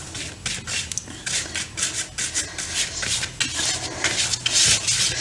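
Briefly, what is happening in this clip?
Paintbrush scrubbing thick acrylic paint onto corrugated cardboard in irregular back-and-forth strokes, a rubbing, rasping sound.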